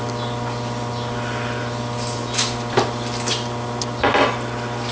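Husk leaves being peeled by hand off a boiled ear of corn: a few soft rustles and tearing sounds and small knocks of the cob against a plastic tray, with the loudest near the end, over a steady low hum.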